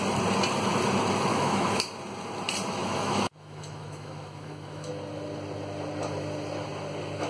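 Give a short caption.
Rolled boneless leg of lamb sizzling as it sears in a hot ridged grill pan, a steady hiss.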